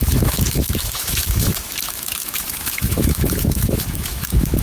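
Wet splashing and slapping of live fish flopping in shallow muddy water in a net as hands pick through them, in irregular bursts with a short lull about two seconds in.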